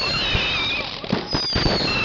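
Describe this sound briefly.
Fireworks going off at close range: a dense run of cracks and bangs, with many high whistles gliding down in pitch, loud throughout.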